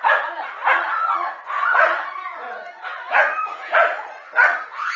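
Dogs barking repeatedly and aggressively as they confront a snake: a quick run of loud barks, about two a second, with a brief lull a little past halfway.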